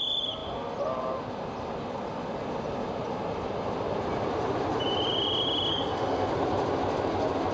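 Diesel locomotive hauling a passenger coach slowly past, its engine and wheels on the rails making a steady rumbling noise that grows louder as it draws near. A short, high, steady tone sounds at the start and again about five seconds in, and a sharp clank comes just before the end.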